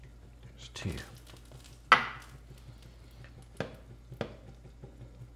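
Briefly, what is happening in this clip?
Metal slotted spoon and glass bowl clinking against each other and the pan while eggs are poached.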